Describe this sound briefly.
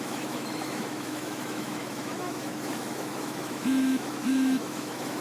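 Small motorboat's engine running steadily under a hiss of wind and water.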